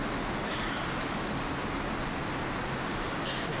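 Steady, even background hiss and rumble of room and recording noise in a pause in a chanted sermon. The chanting voice fades out just after the start and comes back near the end.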